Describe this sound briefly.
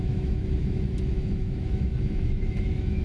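Jet airliner's engines and cabin rumble heard from inside the cabin as the plane rolls along the runway: a loud, steady low rumble with a faint steady whine above it.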